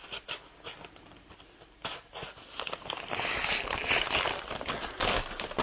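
Stiff brown paper bag being slit open at its sticker seal and pulled apart, the paper crinkling and rustling. The rustling grows louder in the second half as a hand opens the bag and reaches inside.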